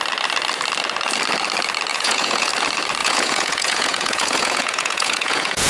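Candle-heated toy putt-putt (pop-pop) steam boat running, its little engine giving a fast, even train of clicks as steam pulses push water out and draw it back in. Near the end this gives way to a burst of television static hiss.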